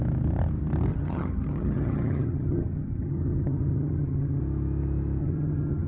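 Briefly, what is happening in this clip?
Off-road engine of a quad bike or motorbike running under way.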